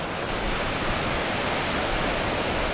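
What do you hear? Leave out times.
Breaking ocean surf with wind buffeting the microphone.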